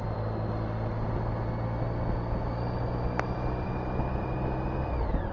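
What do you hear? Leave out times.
BMW K75's three-cylinder engine running as the motorcycle is ridden at low road speed, with wind rush over the microphone and a high whine above the engine note.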